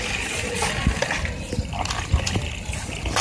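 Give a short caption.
Card pieces of a 3D puzzle model ship being handled and pressed into place: scattered light clicks and rustles.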